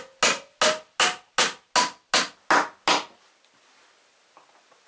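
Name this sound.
hammer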